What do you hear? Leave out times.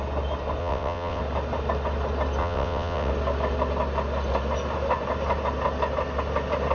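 Shantui crawler bulldozer's heavy diesel engine running steadily with a rapid knocking clatter.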